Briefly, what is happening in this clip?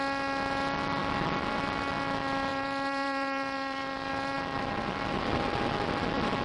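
Electric motor and propeller of a HobbyKing Bixler foam RC plane in flight: a steady whine under heavy wind rush on the airframe.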